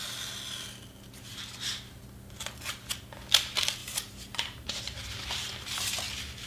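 Craft knife slicing through foam board: a soft scraping hiss, then a run of small sharp clicks and crackles, the sharpest about three and a half seconds in.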